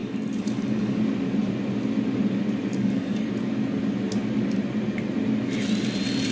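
A steady low motor hum, with a few light clicks as a paint jar is handled; a brighter hiss comes in about five and a half seconds in as a metal rod stirs the paint.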